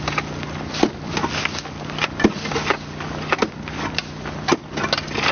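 Long-handled cutting tools chopping and slashing through dry brambles and undergrowth: irregular sharp chops and snaps, about two a second, with brushwood crackling. A steady low hum runs underneath.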